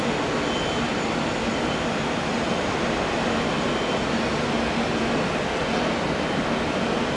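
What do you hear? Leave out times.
Jet engines of an Airbus A320neo at takeoff thrust, a loud steady noise with a low hum through the takeoff roll and climb-out. The engines are CFM LEAP-1A turbofans.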